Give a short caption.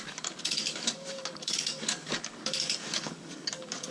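Torque wrench ratcheting in repeated runs of sharp clicks as wheel lug nuts are tightened.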